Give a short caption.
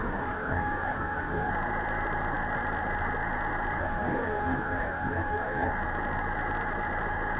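Steady, muffled background hiss with a faint steady hum and no distinct events.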